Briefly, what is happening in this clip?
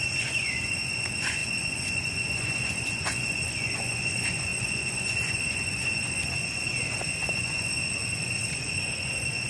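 Steady high drone of insects.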